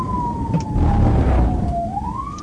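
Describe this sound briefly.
Police car siren wailing, its pitch sliding slowly down and up in long sweeps, over heavy road and wind noise that dies away as the patrol car brakes from high speed to a stop.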